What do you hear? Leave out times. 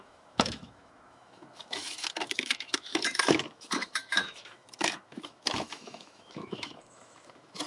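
Food and kitchen gear being handled on an aluminium checker-plate box: irregular knocks, clatter and rustling as items are set down and the box is opened.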